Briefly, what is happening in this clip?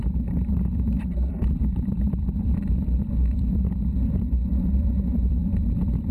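Steady, heavy wind rumble on a bike-mounted camera's microphone while riding a mountain bike over a rocky dirt trail, with constant small rattles and knocks from the bike on the stones.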